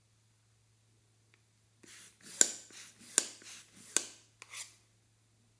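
Hard plastic clicks and clatter from a purple plastic plunger tool being handled, starting about one and a half seconds in, with three louder clicks roughly a second apart. Two faint clicks come near the end.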